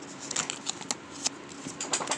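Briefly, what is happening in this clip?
Plastic bag of fidget toys crinkling and clicking as it is handled: a few separate sharp crackles.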